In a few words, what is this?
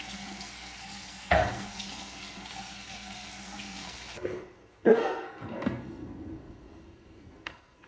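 faucet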